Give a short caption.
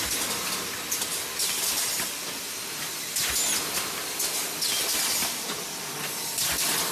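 Automatic PE-film-insert woven bag cutting and sewing machine running.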